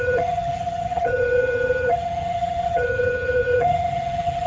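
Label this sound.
crossing alarm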